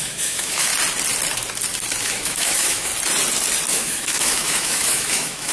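Clear plastic packaging crinkling and rustling in irregular bursts as a steel cookware piece wrapped in a plastic bag is pulled out and handled.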